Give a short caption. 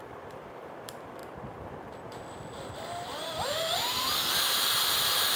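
Cordless drill clamped in a vise, spinning a meat grinder's auger held in its chuck.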